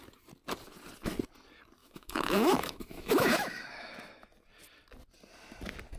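Outdoor gear being handled and packed into a bag: soft rustling and scraping, with two louder rasping sounds a little before and after two and a half seconds in.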